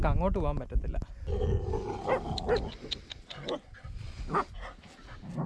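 Dogs barking, a run of short barks from about one and a half seconds in.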